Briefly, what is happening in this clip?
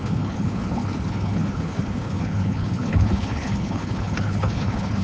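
A steady low hum, with a wooden spoon stirring chicken curry in a saucepan.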